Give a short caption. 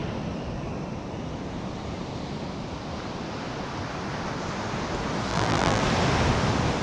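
Ocean surf breaking and washing up a sand beach, with wind buffeting the microphone.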